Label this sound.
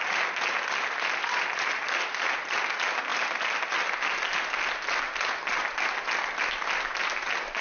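applause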